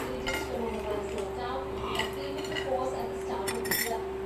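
Cooked crab pulled apart by hand: the shell cracks and clicks in a run of short sharp snaps, the loudest near the end, over a steady hum.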